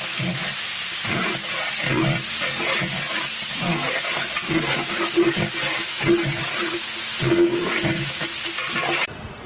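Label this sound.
frying onions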